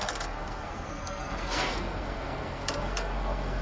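Metal kebab skewers clinking against each other and the grill edge as liver skewers are handled over a charcoal mangal, a few clinks at the start and again about three seconds in. Under them runs a steady low rumble of street traffic.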